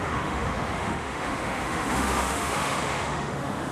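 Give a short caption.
Class 387 Electrostar electric multiple unit running past on the tracks below, a steady rumble of wheels on rail with humming tones from the train.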